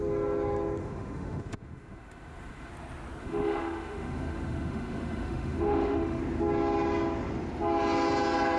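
Air horn of an approaching CSX freight locomotive sounding four blasts for a grade crossing, the last one held longest. A steady low rumble runs under it.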